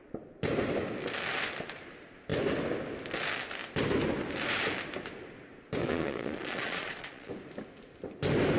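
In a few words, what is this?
firecracker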